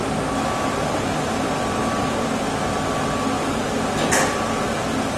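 Steady hiss and hum of a 66-key Gavioli street organ's air supply running between tunes, with a short high hiss about four seconds in.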